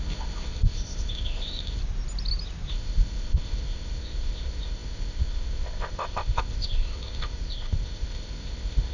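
Chickens clucking softly around a hand-fed handful of grain, with a quick run of short clucks about five and a half seconds in and a few small high chirps, over a steady low rumble. Two dull thumps stand out, about a second and nearly three and a half seconds in.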